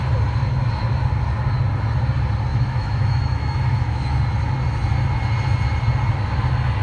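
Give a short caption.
Steady low rumble of a moving cruise riverboat heard from its open deck, mixing the ship's engines with wind on the microphone, and with faint steady whining tones above it.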